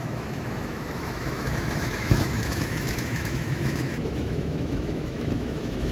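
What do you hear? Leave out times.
0 gauge tinplate model train running over tinplate track: a steady rolling rattle and clatter of wheels and cars.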